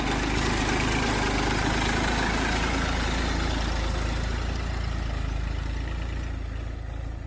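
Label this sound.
tractor engine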